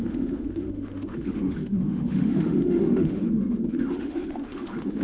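Muffled underwater bubbling and churning of water around a swimming walrus, a continuous low gurgling.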